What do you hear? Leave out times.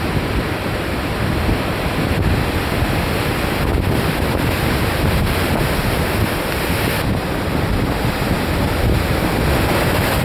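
Rough sea surf breaking and churning steadily, with wind rumbling on the microphone.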